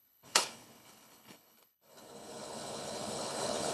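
A sharp click about half a second in as the button is pushed, then from about two seconds a washing machine starting up, its running noise growing steadily louder.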